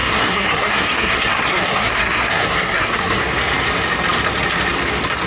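Steady rattling din of a Putzmeister Telebelt 110 conveyor belt running, feeding gravel off its end into a drilling rig's funnel, with heavy machinery humming underneath.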